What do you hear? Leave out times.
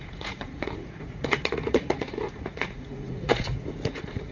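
Ten-week-old chihuahua puppies playing and scampering on a concrete floor: faint, scattered taps, scuffs and rustles, with a few sharper clicks.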